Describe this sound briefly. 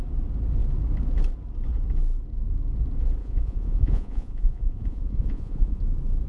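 Steady low rumble of a road vehicle driving along.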